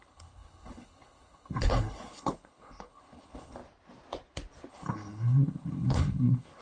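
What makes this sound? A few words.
human voice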